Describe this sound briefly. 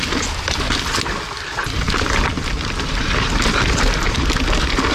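Mountain bike rolling fast down a dirt trail: a steady low rumble of wind and ground noise on the microphone, with frequent clicks and rattles from the bike and tyres over leaves and dirt.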